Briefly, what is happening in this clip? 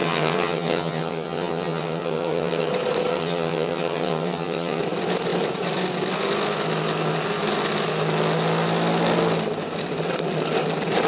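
Race car engine heard from inside the cockpit, its pitch rising and falling as the driver accelerates and lifts.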